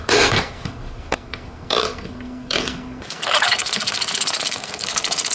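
Hand screwdriver driving a short screw through a metal window latch into the hardwood desk panel. The driver tip clicks in the screw head a couple of times early on, and a creaking, grating run follows as the screw bites into the wood, densest in the second half.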